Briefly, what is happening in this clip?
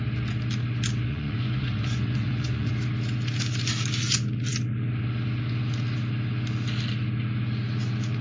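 Light clicks and scrapes of small model parts and hand tools being handled on a workbench.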